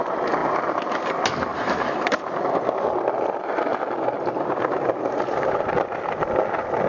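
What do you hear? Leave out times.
Skateboard wheels rolling over rough concrete, a steady gritty rumble, broken by sharp clacks of boards popping and landing.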